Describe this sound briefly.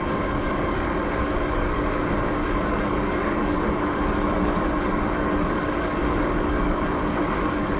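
Electric bike's motor whining steadily while riding, its pitch drifting slightly with speed, over a constant rush of wind and tyre noise.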